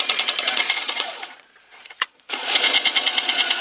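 Cordless impact driver hammering on a bolt with a rapid clatter. It stops about one and a half seconds in, a single click follows, and it starts hammering again about halfway through.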